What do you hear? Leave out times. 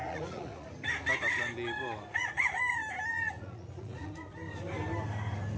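Several gamecocks crowing over one another, with clucking in between.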